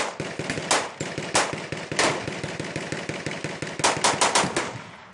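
Automatic gunfire from machine guns: a dense, rapid run of shots with louder reports standing out among them, including a quick string of loud shots near the end. The firing stops about four and a half seconds in.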